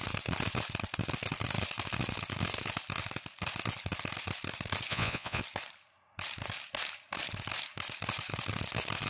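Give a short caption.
Firework fountain burning with a steady hiss.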